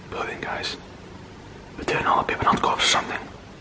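A man whispering two short phrases close to the microphone, the second starting about two seconds in and lasting a little longer.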